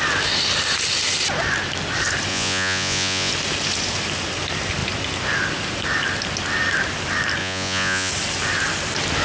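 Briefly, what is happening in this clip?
Batter-coated cauliflower pieces deep-frying in a pan of hot oil.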